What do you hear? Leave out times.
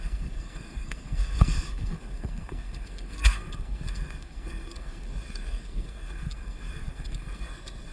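Mountain bike riding over a dirt forest trail: a steady rumble of wind on the camera microphone and tyre noise.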